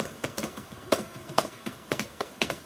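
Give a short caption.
Rapid, irregular keystrokes on a laptop keyboard as a text is typed.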